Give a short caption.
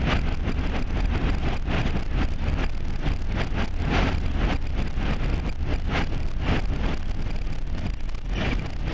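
Road and engine noise heard from inside a car creeping through a traffic tunnel: a steady low rumble with frequent short thuds.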